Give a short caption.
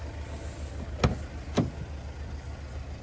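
A car's rear door being opened.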